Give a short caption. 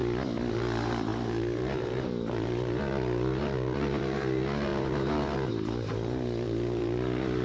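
Pit bike's small single-cylinder four-stroke engine revving up and down as it is ridden up a dirt trail, its pitch rising and falling with the throttle.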